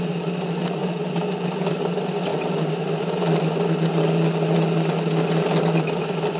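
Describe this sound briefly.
Race car engine heard from inside the cockpit at racing speed, running hard with its pitch rising and falling.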